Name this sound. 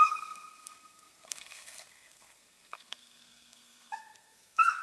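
dog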